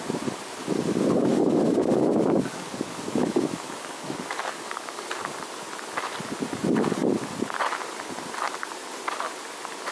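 Footsteps on a gravel path: scattered soft crunches through the middle and latter part. They come after a few muffled spoken words near the start, which are the loudest sound.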